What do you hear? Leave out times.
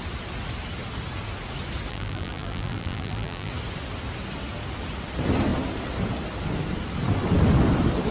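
Heavy rain falling steadily on a paved road and trees.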